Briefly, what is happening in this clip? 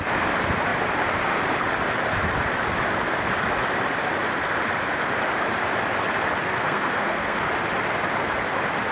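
Mountain stream rushing over small cascades between boulders.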